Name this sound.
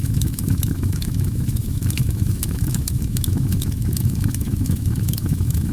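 crackling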